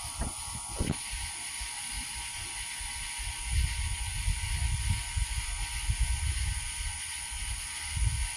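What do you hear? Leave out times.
Steady high-pitched hiss of outdoor ambience.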